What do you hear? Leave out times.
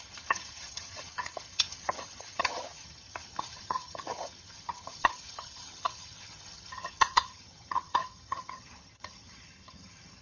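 Eggs cooking in butter in a nonstick frying pan, sizzling while a wooden spoon stirs them, with many light taps and scrapes of the spoon on the pan.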